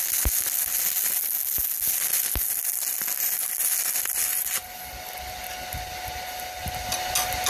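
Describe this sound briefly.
Stick-welding arc burning 7018 electrodes on steel: a steady crackling hiss that breaks off and starts again a few times.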